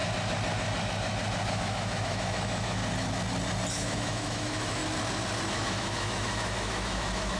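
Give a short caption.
Class 60 diesel locomotive 60046 passing slowly while hauling coaches.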